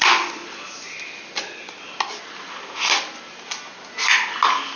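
Paperboard box of an Apple MagSafe charger being opened by hand: about seven sharp snaps and crackles of card. The loudest comes about a quarter second in, and two more come close together past the four-second mark as the inner box slides out of its sleeve.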